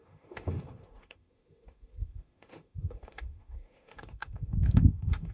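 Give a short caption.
Glider seat harness being fastened at close range: a string of sharp metal clicks and rattles from the buckle and straps.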